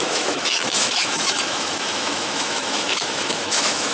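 Short scattered rustles and clicks from a car door being opened and clothing moving against a body-worn camera microphone, over a faint steady hiss.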